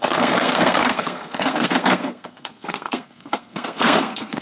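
English bulldog crunching dry kibble: a dense run of crackling crunches for about two seconds, then scattered crunches and clicks, with one sharp louder crunch about four seconds in.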